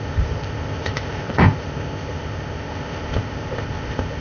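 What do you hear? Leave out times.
Hands handling cables and radio parts inside a foam-lined Pelican plastic hard case: scattered clicks and light knocks.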